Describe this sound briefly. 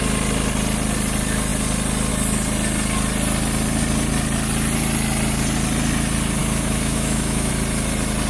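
Wood-Mizer LT35HD portable band sawmill running steadily under load as its saw head cuts through a red oak log.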